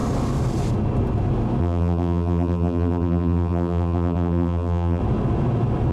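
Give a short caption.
Car driving, heard from inside the cabin.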